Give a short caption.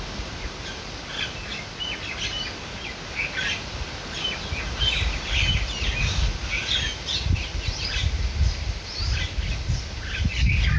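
Small birds chirping and calling again and again, with one fast repeated trill, over an outdoor background.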